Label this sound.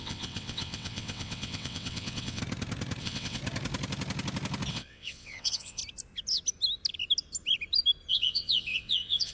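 engine and birds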